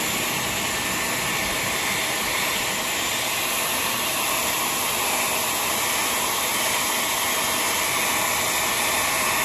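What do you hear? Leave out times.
Dyson Airwrap running with a curling barrel attached.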